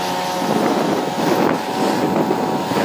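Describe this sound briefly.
Motorcycle engine running steadily as it is ridden, with wind rushing over the microphone.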